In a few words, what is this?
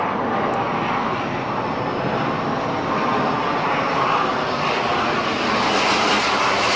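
jet aircraft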